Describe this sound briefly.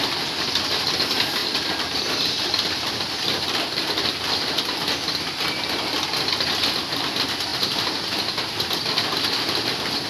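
Heavy rain falling steadily on a corrugated metal roof, heard from underneath as a dense, even hiss of drops.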